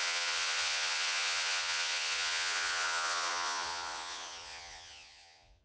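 Ferrex 610 W corded impact hammer drill running with no load at its highest speed setting, then released about three seconds in, its motor whine falling in pitch as it spins down and fades out.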